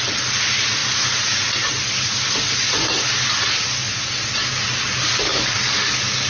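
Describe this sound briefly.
Water spinach sizzling hard as it is stir-fried in a hot wok over a high gas flame, with a steady low hum underneath. Sharp knocks and scrapes of stirring break through now and then.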